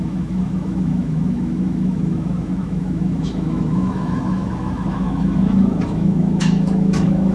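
Air-rescue helicopter with a ducted tail rotor running on the helipad with its rotor turning before lift-off: a steady low hum, a little louder near the end. Two or three short sharp clicks come about six to seven seconds in.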